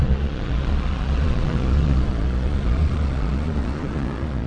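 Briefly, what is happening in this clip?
Street traffic: a car passing on the road.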